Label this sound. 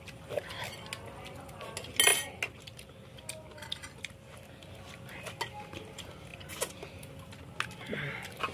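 cutlery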